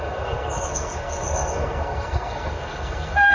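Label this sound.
train horn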